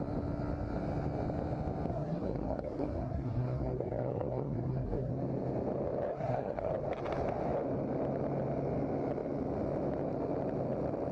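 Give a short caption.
Yamaha Factor 150's single-cylinder engine running steadily under way, heard close up from the handlebars along with road noise.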